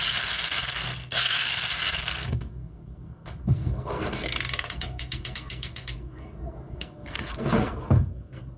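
Small plastic gearbox DC motors of a toy car whirring loudly in two runs, then a rapid, even clicking of gears, followed by a couple of handling thumps.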